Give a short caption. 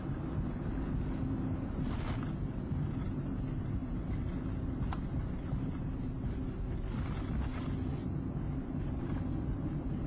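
Car engine and road noise heard inside the cabin while driving: a steady low rumble.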